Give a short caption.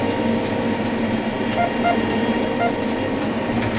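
John Deere W235 windrower driving across a field, heard from inside the cab: a steady engine and drive rumble with a faint, constant whine.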